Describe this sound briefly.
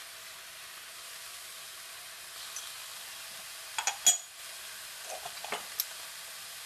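Spoonfuls of ground spices tipped into a steel pot of sliced tori and tomato, with a few sharp taps of the spoon against the pot.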